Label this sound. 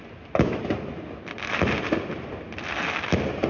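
fireworks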